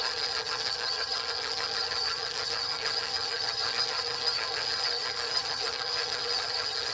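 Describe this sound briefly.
KitchenAid stand mixer's motor running with a steady whine as its beater stirs dry flour, sugar and baking powder in the steel bowl.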